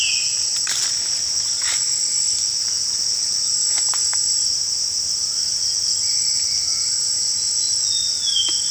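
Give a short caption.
Steady, high-pitched drone of a forest insect chorus.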